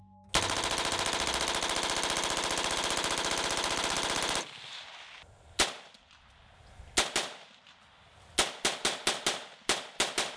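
AR-style rifle fire: one unbroken fully automatic burst of about four seconds. It is followed by two single shots, then quick strings of rapid semi-automatic shots in the second half.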